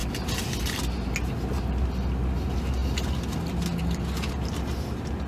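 Paper sandwich wrapper crinkling and rustling in the hands, in short scattered crackles that are thickest in the first second and a half, with chewing, over a low steady hum in a vehicle cabin.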